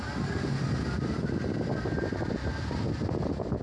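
Wind buffeting a phone's microphone outdoors: a loud, irregular low rumble, with street noise under it.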